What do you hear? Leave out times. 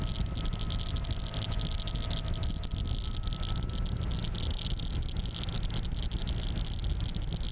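Steady wind and road rumble from a maxi-scooter riding at speed, picked up by a microphone covered with tape, which muffles it and adds a constant strange clicking.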